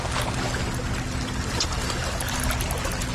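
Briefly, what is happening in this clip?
Steady wash of sea water at the shoreline.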